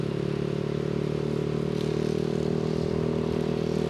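Yamaha NMAX 155 scooter's single-cylinder engine running at a steady cruising speed, its pitch holding level.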